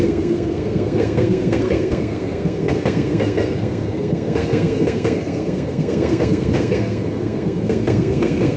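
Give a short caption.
KRL JR 205 electric commuter train running close past, its wheels clacking steadily over the rail joints.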